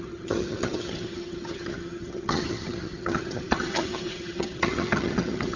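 Tennis ball struck back and forth by rackets in a rally, starting with a serve: a series of sharp, separate pops, mixed with shoe scuffs and footsteps on a hard court.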